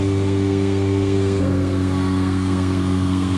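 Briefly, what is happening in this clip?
Dinghy outboard motor running steadily at cruising speed.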